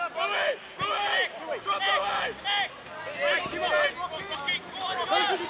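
Men's voices calling out in short phrases on the football pitch, one after another throughout.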